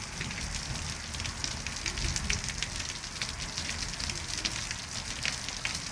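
Rain falling steadily: a continuous hiss with many separate drops striking sharply throughout.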